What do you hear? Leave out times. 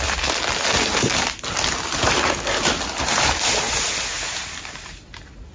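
Plastic packaging rustling and crinkling as a dress is pulled out of its clear plastic bag and white plastic mailer bag, with many small crackles.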